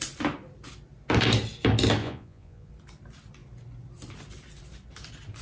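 Paper masking tape being pulled from its roll and cut with scissors: two loud short noises about a second and a half and one and a half seconds in, with fainter clicks and paper handling around them.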